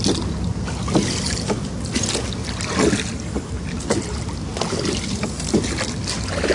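Small wooden rowing boat being rowed: oar strokes splash and knock about once a second over a steady low rumble of wind on the microphone.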